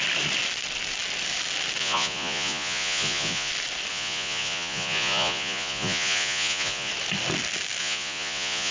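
Silkworm pupae deep-frying in a wok of hot oil: a steady sizzle with a few sharp clicks.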